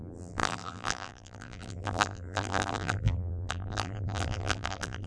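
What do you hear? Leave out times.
Small clicks and rattles of polymer clay charms and their metal findings knocking against each other and the plastic compartment box as fingers rummage through them.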